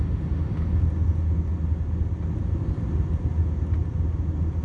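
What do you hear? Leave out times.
Airbus A320 engine and airflow noise inside the cabin, heard from a window seat over the wing during the climb after takeoff: a loud, steady low rumble with a few faint steady tones above it.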